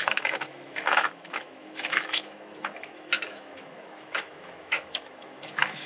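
Scattered light clicks and clinks as an Autel Dragonfish drone wing, with aluminium clips on its side, is handled and laid down on a table. A low rumble comes in near the end.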